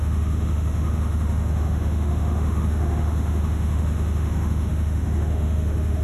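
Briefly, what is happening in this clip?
A B-25 Mitchell's freshly overhauled Wright R-2600 fourteen-cylinder radial engine idling steadily, heard from inside the cockpit.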